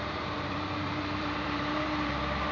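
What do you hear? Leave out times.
Tour buses' diesel engines running as they drive past on a road, a steady low engine drone mixed with road noise.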